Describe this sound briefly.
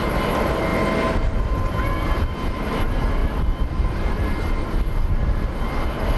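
Jet engines of a Japan Airlines Boeing 777-200 on the runway: a loud, steady rush of noise with faint whining tones through it.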